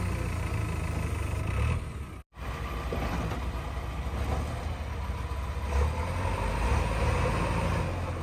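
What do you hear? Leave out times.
JCB 3DX backhoe loader diesel engines running, their level rising and falling as the machines work.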